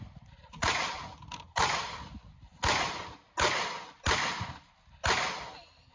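Seven handgun shots fired at a steady pace, about one a second, each sharp report trailing off in a short echo; the firing stops about five and a half seconds in.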